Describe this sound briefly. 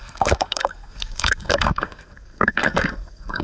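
Water heard through an underwater camera.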